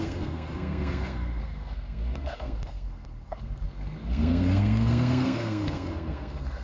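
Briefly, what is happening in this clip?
Lada Niva engine revved up and down again and again.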